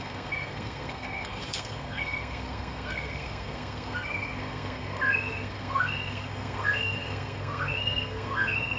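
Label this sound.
bird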